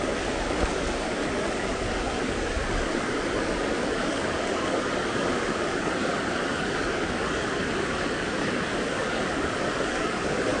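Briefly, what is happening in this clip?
Shallow mountain stream running steadily over stones in a riffle.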